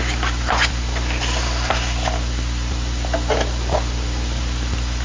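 Pages of a large photobook being turned by hand: paper rustling and handling, with a sharp tap about half a second in and a few softer clicks later, over a steady low hum.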